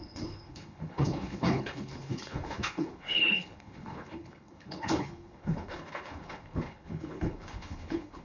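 Weimaraner puppy shuffling about on a carpeted stair landing: scattered soft knocks and scuffs of paws and claws, with one short high whine about three seconds in.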